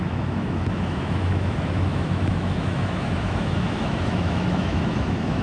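Distant Airbus A320-216 jet airliner passing over, its CFM56 turbofan engines heard as a steady low rumble with a broad hiss above it.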